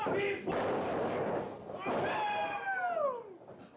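A wrestler slammed down onto the ring canvas with one sharp thud about half a second in, amid crowd shouting. Later a single long shout falls steadily in pitch.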